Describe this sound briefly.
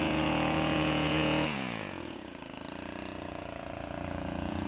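Gas string trimmer engine running at high revs while cutting grass, its pitch dipping and recovering several times as the throttle is worked.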